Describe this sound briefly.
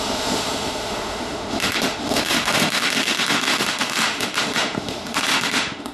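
Ground fountain firework hissing as it sprays sparks.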